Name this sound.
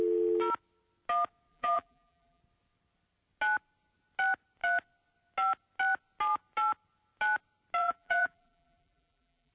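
telephone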